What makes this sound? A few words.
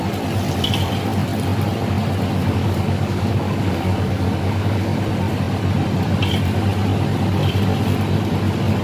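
kitchen noise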